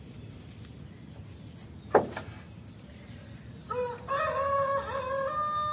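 A rooster crowing from about three and a half seconds in: a few short notes, then one long held note that falls away at the end. A single sharp click comes about two seconds in.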